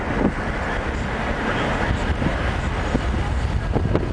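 Steady low rumble and road noise of a car driving, heard from inside the car.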